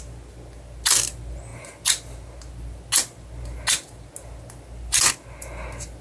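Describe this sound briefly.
Ferrocerium rod struck with a ceramic striker.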